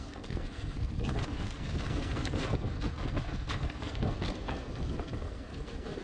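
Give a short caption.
Wind rushing over the camera microphone with the rumble of a mountain bike's tyres on loose dry dirt on a fast descent, and frequent sharp knocks and rattles from the bike over bumps.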